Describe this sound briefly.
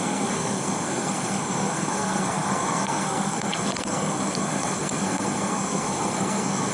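Steady high-pitched insect trill.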